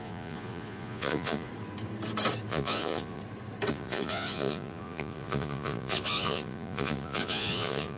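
Irregular clicks and clunks of work on a car door's window hardware over a faint steady hum.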